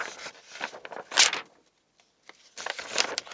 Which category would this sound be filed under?
Sound effects > Objects / House appliances